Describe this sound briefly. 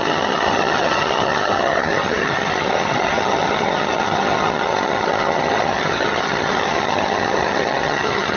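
Hair dryer running steadily, blowing across wet acrylic paint to push a bloom out. It swells briefly in loudness a few times as it moves.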